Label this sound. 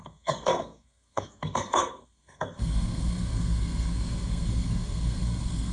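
plastic bowl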